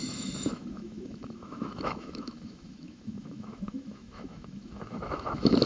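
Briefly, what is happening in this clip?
Scuba diver breathing through a regulator underwater.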